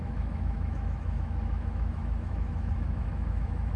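Steady low rumble of a narrowboat under way, its engine running at cruising speed, with wind noise on the microphone.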